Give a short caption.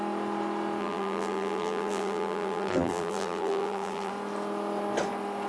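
A steady hum.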